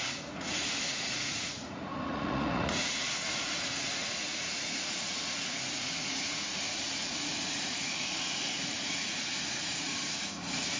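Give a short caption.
Truck-mounted pothole patching machine working a road crack.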